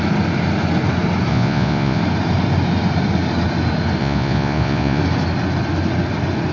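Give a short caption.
Yanmar YH880 combine harvester's diesel engine running steadily while it harvests rice, a continuous low hum with no change in pace.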